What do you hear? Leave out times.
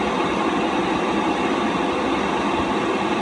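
A steady mechanical hum with several fixed tones, unchanging throughout, like a fan or small motor running.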